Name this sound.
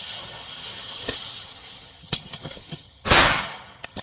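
firecracker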